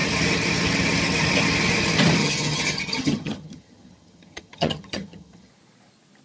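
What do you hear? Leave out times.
1986 Chevrolet K5 Blazer's 350 V8.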